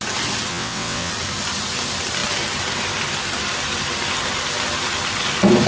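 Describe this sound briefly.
Chicken and bok choy sizzling steadily in a nonstick frying pan while being stir-fried with a wooden spatula, which knocks and scrapes against the pan now and then.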